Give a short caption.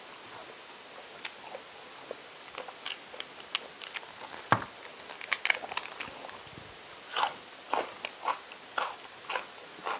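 A person eating crunchy raw food close to the microphone: many short crisp crunches and chewing noises, with bites of raw red shallot among them.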